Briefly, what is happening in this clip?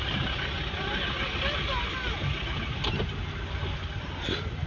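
Inside a Toyota Innova's cabin while driving in the rain.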